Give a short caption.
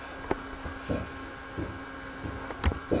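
Steady low hum with a few scattered soft knocks and clicks.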